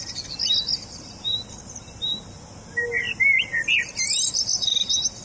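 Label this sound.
birds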